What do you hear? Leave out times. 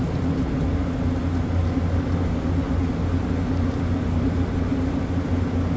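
Refrigeration compressor rack running: a loud, steady low machine hum.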